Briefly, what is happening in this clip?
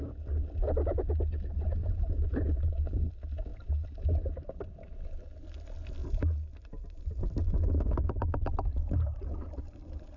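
Underwater noise on a diver's action camera: a steady low rumble of water moving past the housing, with scattered sharp clicks and knocks and short stretches of rapid fluttering.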